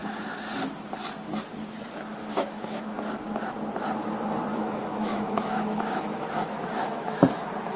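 Pencil sketching on paper: light scratchy strokes as long curved lines are drawn, over a faint steady hum.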